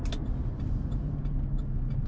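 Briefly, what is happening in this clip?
Pickup truck driving, heard from inside the cab: a steady low engine and road rumble.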